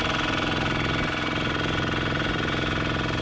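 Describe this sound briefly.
Two-wheel walking tractor's single-cylinder diesel engine running steadily under way, with a fast, even beat.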